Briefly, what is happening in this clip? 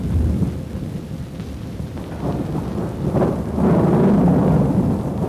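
Rolling thunder over steady rain on an old film soundtrack.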